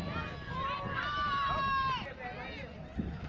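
Voices shouting and calling out, with one long high call held for about a second near the middle, over a steady low rumble.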